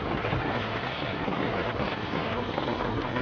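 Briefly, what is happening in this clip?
Steady wind noise on the microphone over the running noise of a Hong Kong double-decker tram moving along its rails.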